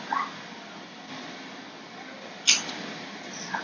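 Mostly quiet room with a few faint mouth and breath sounds from a woman who has just swallowed a bitter wellness shot: a brief squeaky sound near the start and a short sharp hiss of breath about two-thirds in.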